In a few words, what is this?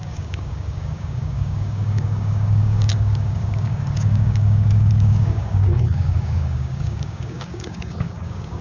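cable connectors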